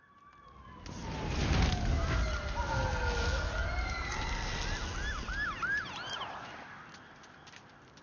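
Sirens wailing in the distance, their pitch sliding slowly down and back up, with a few quick yelps around the middle. Beneath them a low rumble swells in from silence over the first two seconds and fades out near the end.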